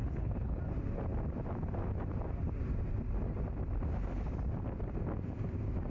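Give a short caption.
A boat's engine running steadily with a low drone, mixed with wind buffeting the microphone and the rush of sea water.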